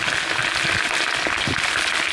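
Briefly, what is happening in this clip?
Hot oil sizzling hard as a whole marinated country chicken goes into an iron kadai and deep-fries.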